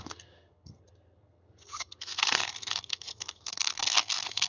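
Foil wrapper of a Panini Prizm basketball card pack crinkling and tearing as it is ripped open by hand. The rustling comes in quick bursts starting about one and a half seconds in, after a couple of soft clicks.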